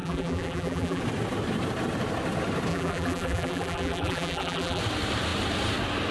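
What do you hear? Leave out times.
Automatic car wash heard from inside the car's cabin.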